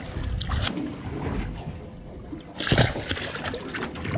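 A hooked fish splashing and thrashing at the surface beside a small boat's hull, with water sloshing, and a louder splash about three seconds in.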